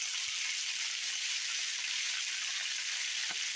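Thin-sliced raw potatoes frying in hot bacon grease in a skillet: a steady high sizzling hiss with a few faint clicks.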